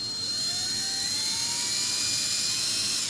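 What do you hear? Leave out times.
Cordless drill boring a small hole through the bottom of a plastic overflow pipe.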